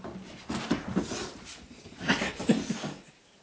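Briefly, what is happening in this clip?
Cat hissing and growling in several angry bursts at a husky puppy.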